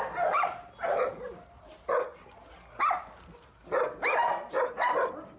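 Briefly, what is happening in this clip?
Several dogs barking.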